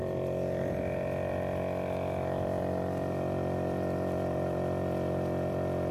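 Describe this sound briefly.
A small boat engine running steadily under way.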